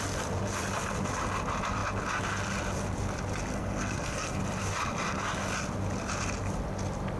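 A cat lapping water from a small glass, soft irregular wet laps and clicks, over a steady low hum.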